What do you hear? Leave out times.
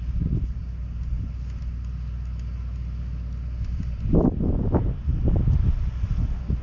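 Wind rumbling on the camera's microphone at an exposed mountain summit, steady and low.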